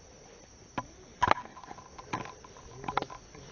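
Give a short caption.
Steady high chorus of insects in the meadow grass, typical of crickets or katydids.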